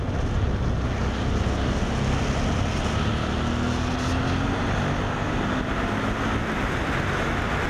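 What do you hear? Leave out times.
Motorcycle engine running under way, its pitch rising and falling several times with the throttle, under a steady rush of wind on the microphone.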